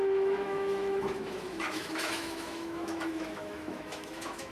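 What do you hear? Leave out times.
Honda CBR1000RR superbike's inline-four engine running on its stand, held at steady revs and slowly raised and lowered several times. A few sharp clicks are heard over it.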